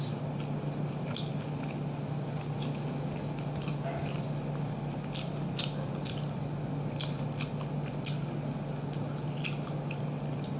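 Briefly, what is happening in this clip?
A person eating rice by hand from a metal plate: irregular sharp clicks and smacks of chewing and of fingers working the rice against the plate, over a steady low hum.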